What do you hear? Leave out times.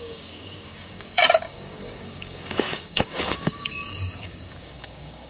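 A steady high-pitched insect chirring, with a few sharp knocks or clicks.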